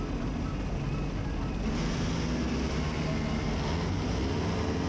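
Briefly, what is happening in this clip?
Small go-kart engines running as the karts drive along a street.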